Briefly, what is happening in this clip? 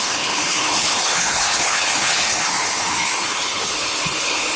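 Handheld electric hair dryer blowing steadily while drying a dog's coat, its level rising and falling as it is moved about.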